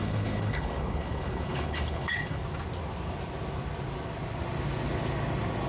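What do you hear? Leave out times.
Steady low rumble of engines and road traffic.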